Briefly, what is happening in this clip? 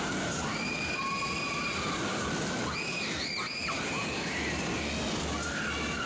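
Top America chenille fairground ride running at speed, its cars rumbling around the undulating circular track. High wavering squeals and shrieks come and go over the rumble.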